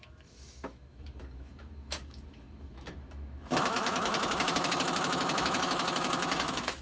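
Pneumatic impact wrench hammering in one steady burst of about three seconds, starting a little past midway, while it turns the threaded screw of a hub-and-bearing press tool. A few sharp metal clicks come before it.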